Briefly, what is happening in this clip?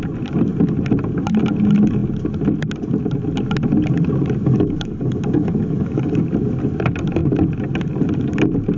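Hailstorm pouring down: a dense, steady rumble of rain and hail, with many sharp ticks of hailstones striking close to the camera.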